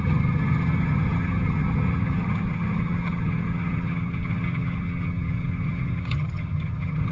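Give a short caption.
Vehicle engine running steadily.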